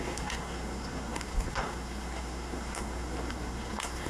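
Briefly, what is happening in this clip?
A person eating close to a microphone.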